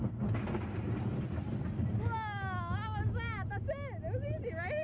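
Small family roller coaster train running along its track, a low rumble with a rushing noise. From about two and a half seconds in, riders let out high shrieks that slide down in pitch, several in a row.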